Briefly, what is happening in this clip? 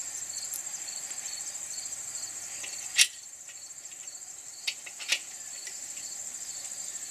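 Small metal clicks and clinks of brackets, bolts and nuts being fitted by hand to a solar panel's aluminium frame.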